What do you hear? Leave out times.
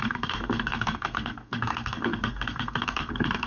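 Mstone Groove T mechanical keyboard with full-lubed Milky v2 45 g linear switches being typed on quickly with both hands: a dense, continuous stream of soft keystrokes with no pauses.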